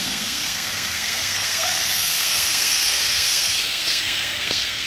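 Steady hiss of a rainy street, with rain and wet pavement noise filling the upper range.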